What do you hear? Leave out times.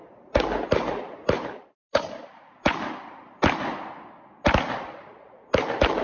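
Rapid shotgun fire.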